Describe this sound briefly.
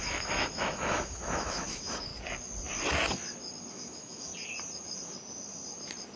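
Insects trilling steadily in a high, rapidly pulsing drone, with light rustling of leaves and brush.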